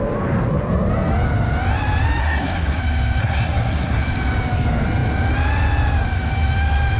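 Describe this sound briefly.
Electric motors and propellers of a 5-inch FPV quadcopter, an iFlight Nazgul Evoque F5, whining in fast flight.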